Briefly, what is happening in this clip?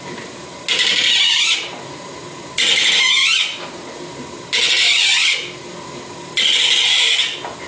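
An 8 mm tap cutting a thread in brass as the lathe chuck is turned by hand.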